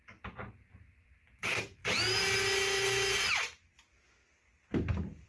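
Cordless RIDGID drill driving a screw through a soft-close hinge's mounting plate into a cabinet face frame: a short blip of the motor, then a steady run of about a second and a half that winds down as the screw seats, and another short blip about five seconds in. A few light clicks of handling come first.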